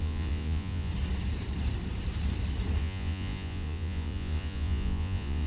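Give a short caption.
Loaded Shimmns steel-coil freight wagons rolling past, their wheels on the rails making a loud, continuous heavy rumble.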